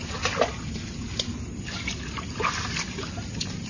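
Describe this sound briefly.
Shallow muddy stream water trickling and dribbling, with many small splashes and drips as hands and a wet net work in the water. A steady high hiss runs underneath.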